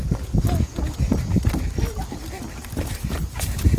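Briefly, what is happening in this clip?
Irregular knocking and clattering on wooden boardwalk planks.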